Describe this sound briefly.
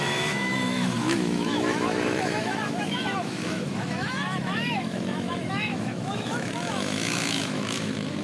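Racing dirt-bike engines revving up and down as motorcycles ride round a motocross track, with voices over them.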